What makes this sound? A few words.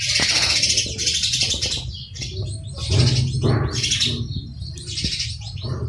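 sparrow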